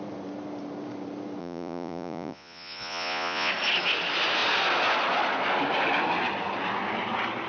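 A steady machine hum with a held tone stops about two and a half seconds in. A jet fighter then passes, its engine noise swelling with a brief high whine into a loud rush that is loudest midway and slowly fades.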